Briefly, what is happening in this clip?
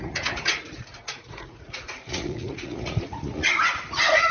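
Agitated, aggressive dog barking and whining.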